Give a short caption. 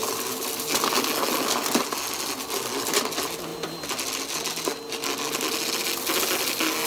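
Bissell upright vacuum running steadily while its brushroll sucks up a pile of carpet lint full of beads and small plastic bits, the debris rattling and crackling up through the machine. The motor's steady whine dips slightly now and then as the foot pushes into the pile.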